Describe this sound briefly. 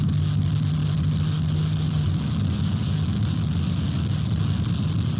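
Police car's engine accelerating hard through its gears.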